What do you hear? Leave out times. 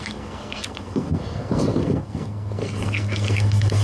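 Bungee strap being stretched and hooked onto a push mower's bag frame: irregular clicks, scrapes and rustles of the cord and its metal hook against the frame and the fabric grass bag.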